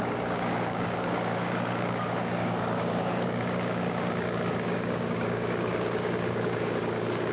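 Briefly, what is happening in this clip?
World War II fighters' V-12 piston engines idling at taxi speed: a steady, deep, even drone of propeller engine beat.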